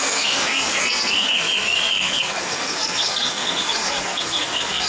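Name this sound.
bird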